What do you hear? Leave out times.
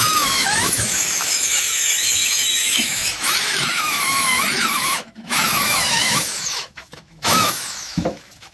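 Electric drill running in several bursts.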